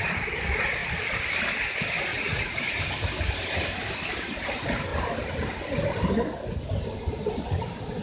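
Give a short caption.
Waterfall: the steady rush of falling water.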